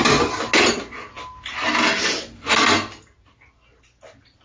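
Close, loud eating noises over bowls of soup and utensils working in the bowls: four or so rough bursts in the first three seconds, then it goes quiet.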